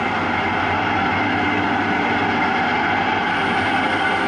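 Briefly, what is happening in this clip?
Model railway train running past close by on the layout track: a steady rolling noise of the coach wheels on the rails with a motor whir, even throughout.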